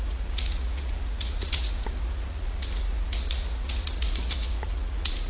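Computer keyboard being typed on: irregular, quick key clicks over a steady low hum.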